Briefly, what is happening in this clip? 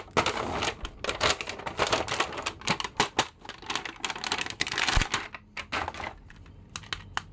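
Clear plastic toy packaging crinkling and rustling as it is handled and opened.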